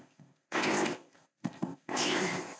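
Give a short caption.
Hand-held immersion blender run in short pulses.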